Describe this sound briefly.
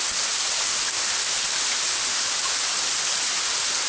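Steady rain falling, an even continuous hiss with a few faint scattered drop sounds.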